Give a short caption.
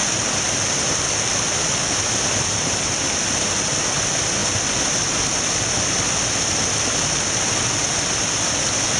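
Waterfall pouring down a rock face and crashing into churning water below: a loud, steady rush with a strong hiss.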